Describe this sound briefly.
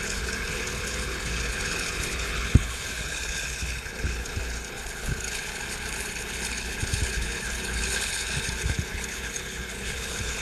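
Go-kart engine running at speed, heard onboard, its pitch rising and falling through the corners, over a steady low rumble with frequent brief knocks.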